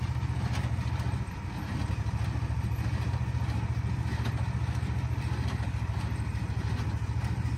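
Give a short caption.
Tractor engine running steadily as it pulls a working New Holland small square baler, with the engine's low, even drone the loudest sound.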